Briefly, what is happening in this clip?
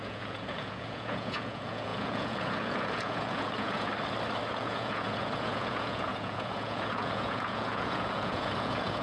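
Wheel loader's diesel engine running and revving up and down in pitch as it manoeuvres, with a few knocks.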